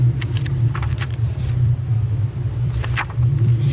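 A loud, steady low mechanical rumble, with a few brief papery rustles as the pages of a spiral-bound sketchbook are turned.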